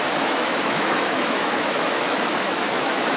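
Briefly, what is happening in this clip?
Mountain stream running steadily: an even, unbroken wash of water noise.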